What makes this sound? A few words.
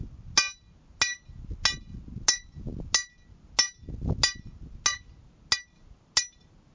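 hammer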